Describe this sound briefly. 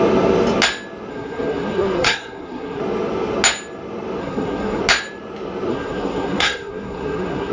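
Hand hammer forging a glowing block of wrought iron on an anvil.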